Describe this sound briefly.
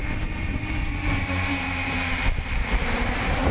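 Hexacopter's electric motors and propellers buzzing, heard from a camera mounted on the craft, with heavy wind buffeting on the microphone.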